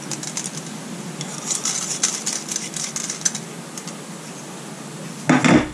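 Curry leaves with fenugreek and mustard seeds crackling lightly in warming oil in a frying pan: many small fine clicks over a soft hiss. Two louder knocks come near the end.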